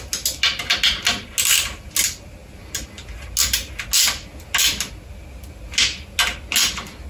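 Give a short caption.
Hand ratchet wrench clicking in short strokes, about a dozen quick rasping bursts, some in tight runs, as bolts on the front of the engine are run in.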